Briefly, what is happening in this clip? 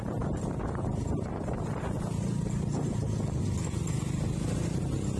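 Motorcycle engines running steadily while riding along a road, with road noise: the engine drone holds an even pitch and level throughout.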